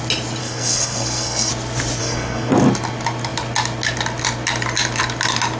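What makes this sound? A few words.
cutlery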